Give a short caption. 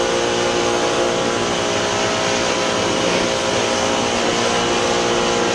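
Pressure washer running and spraying, a steady motor hum under the hiss of the water jet.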